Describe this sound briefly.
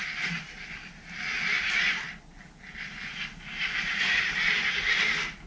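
Small electric gear motors of a toy-grade RC excavator's tracks whirring in about four bursts with short pauses, as the machine pivots round on the spot on a trailer deck.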